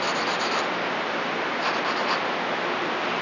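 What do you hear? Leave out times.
Graphite pencil shading on sketchbook paper: a continuous scratchy rubbing.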